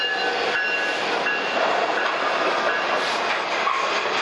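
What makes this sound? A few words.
freight train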